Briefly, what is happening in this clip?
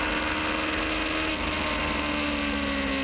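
Kawasaki Ninja 400 parallel-twin engine at high revs on track, pitch sagging as it eases off and climbing again as it pulls.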